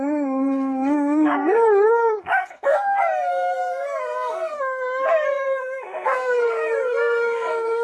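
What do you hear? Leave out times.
Alaskan malamute howling, set off by singing: a string of long, drawn-out howls.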